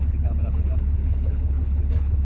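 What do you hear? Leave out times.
People talking faintly over a low hum.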